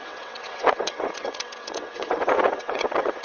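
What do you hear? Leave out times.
Plywood panels and metal folding angle brackets being handled on a workbench: an irregular series of knocks, clatters and short scrapes as a board is shifted and brackets are set down.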